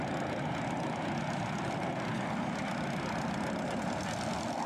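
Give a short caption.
Formation of BAE Hawk T1 jets flying past, their engines making a steady rush of jet noise.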